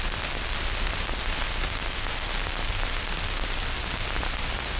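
Record surface noise from a 78 rpm disc playing its lead-in groove. A steady hiss with a low hum runs under scattered clicks and pops.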